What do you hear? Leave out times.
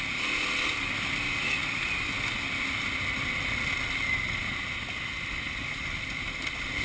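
KTM 950 V-twin motorcycle being ridden along a dirt track, its engine running steadily under wind and tyre noise.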